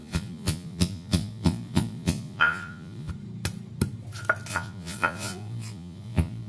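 Stone pestle (ulekan) pounding garlic, chillies and aromatic ginger in a stone cobek mortar: sharp stone-on-stone knocks about three a second, with a brief pause near the end before the knocking resumes.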